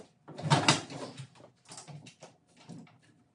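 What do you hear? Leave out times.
Irregular metal knocks, clunks and scrapes from a VW air-cooled engine on a floor jack as it is rocked and pushed against the transaxle, in bursts with pauses between. The engine will not seat because its 12-volt flywheel is too big for the 6-volt transaxle's housing.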